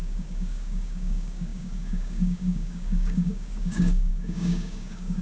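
Steady low electrical hum, with one short sharp click about four seconds in.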